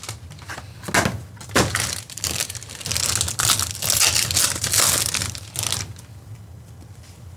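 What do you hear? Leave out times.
A sealed trading-card hobby box and its packaging being torn open.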